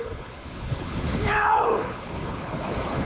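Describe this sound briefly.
Surf breaking and washing over the rocks, with gusty wind buffeting the microphone.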